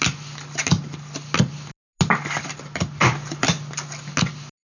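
Topps baseball cards flipped one at a time through a hand-held stack: faint, irregular clicks and snaps of card stock, two or three a second.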